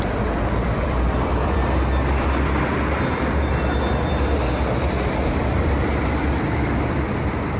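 Steady city street traffic noise: a low engine rumble from a passing vehicle over a constant hiss of road noise.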